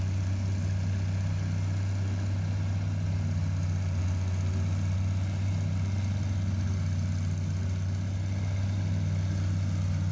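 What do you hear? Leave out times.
International 806 tractor's six-cylinder engine running steadily under load, pulling and driving a forage harvester chopping corn.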